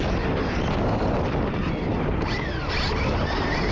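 Onboard sound of a Stark Varg electric dirt bike being ridden on a dirt track: a steady dense rush of wind and riding noise, with the electric motor's whine gliding up and down in pitch a few times in the middle.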